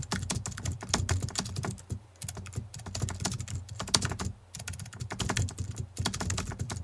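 Computer keyboard typing: rapid key clicks in quick runs, with brief pauses about two and four and a half seconds in. The typing cuts off suddenly shortly before the end.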